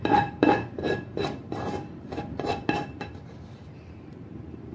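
A spoon scraping sauce out of a pot, in short strokes of about three a second, each with a faint metallic ring. The strokes die away about three seconds in.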